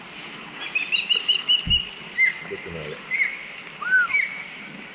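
A songbird calling: a quick run of about six short, high chirps about a second in, followed by a few separate slurred whistled notes. A soft low bump just before two seconds in.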